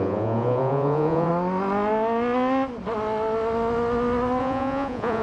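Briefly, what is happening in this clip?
Kawasaki Z900's inline-four engine pulling hard.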